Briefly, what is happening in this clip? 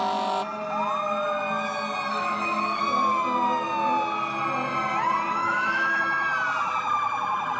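Several emergency-vehicle sirens of passing fire engines and EMS vehicles sounding at once, their wails rising and falling over one another.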